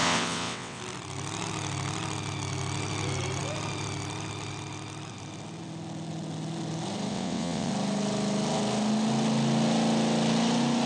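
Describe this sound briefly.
Supercharged engines of super modified two-wheel-drive pulling trucks running at full throttle while dragging a pulling sled. The engine note wavers and climbs through a long pull.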